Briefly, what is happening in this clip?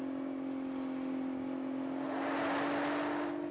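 Nissan GT-R's twin-turbo V6 engine and exhaust driving at speed on the road.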